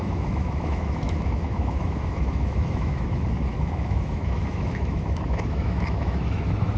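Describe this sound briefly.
Motorboat engine running steadily at low speed.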